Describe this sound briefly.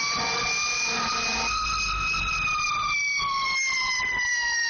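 Emergency vehicle siren wailing.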